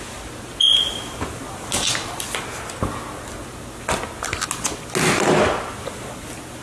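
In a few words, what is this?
phone, couch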